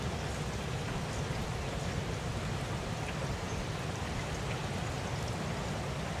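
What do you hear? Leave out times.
Steady rain hiss over a low rumble of wind on the microphone.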